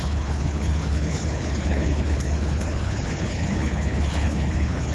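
Steady, loud, low rumbling background noise, with no distinct events.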